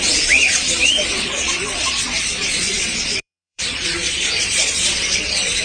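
Dense, continuous chattering and chirping of many caged small parrots, cockatiels among them, with a couple of short rising calls about half a second and a second in. The sound cuts out completely for a moment just past halfway.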